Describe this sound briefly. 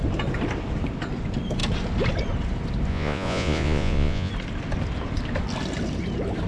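Sportfishing boat deck ambience: wind on the microphone and water noise, with faint voices and scattered clicks and knocks.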